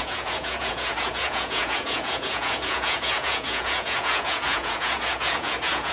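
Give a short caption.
Hand block sanding of thin body filler on a car body panel: quick, even back-and-forth rasping strokes of sandpaper.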